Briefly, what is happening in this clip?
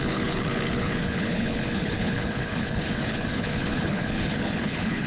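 Honda four-stroke single-cylinder dirt bike engine running hard at speed, heard from the handlebars.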